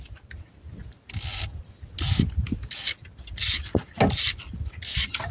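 Fishing gear being handled: about six short, irregular scrapes and rubs with a sharp click near the middle.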